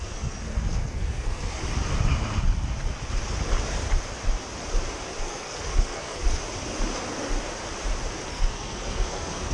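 Small waves breaking and washing up a gravel shore in a steady hiss, with wind buffeting the microphone in repeated low thumps.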